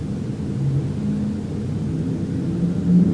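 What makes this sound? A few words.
vehicle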